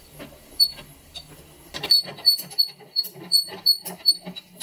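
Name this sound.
potato peeler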